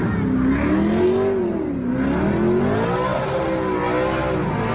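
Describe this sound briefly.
Off-road race truck engine revving hard as the truck laps a dirt track, its pitch rising and falling over and over as the driver accelerates and lifts off through the turns.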